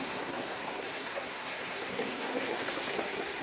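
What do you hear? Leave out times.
Steady rush of floodwater flowing through a swollen creek.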